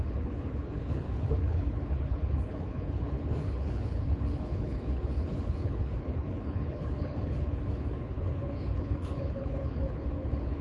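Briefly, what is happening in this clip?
New York City Subway L train running on its track.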